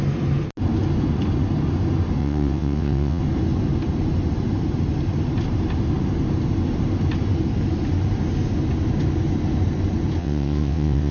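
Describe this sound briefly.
Steady cabin noise of a Boeing 767-400 taxiing on the ground.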